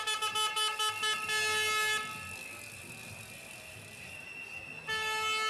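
A loud horn sounds in a fast run of short pulses and then a held blast ending about two seconds in. After a gap in which a thin high tone goes on, the horn sounds again, held, from about five seconds in.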